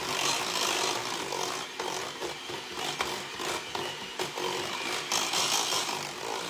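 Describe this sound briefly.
Handheld electric mixer running with its beaters in a stainless steel bowl, blending dry ingredients (almond flour and spices) into thick pumpkin bread batter. It runs without a break, louder in a few spells as the beaters work around the bowl.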